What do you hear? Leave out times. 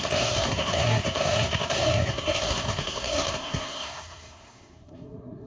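Electric hand mixer running at speed.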